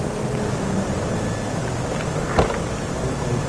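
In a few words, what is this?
city ambience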